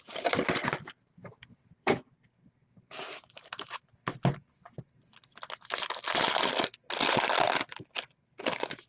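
Wrapping on a box of trading cards and its packs being torn open and crinkled by hand, in several irregular bursts of tearing and rustling with small clicks and handling noises between; the loudest tearing comes in two bursts in the second half.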